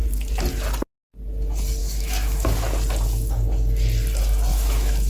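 Wooden-handled spatula stirring and turning cooked biryani rice in a large non-stick pot on the heat: soft scraping and shuffling of rice against the pan over a light sizzle, with a single knock of the spatula on the pot. A brief cut to total silence about a second in.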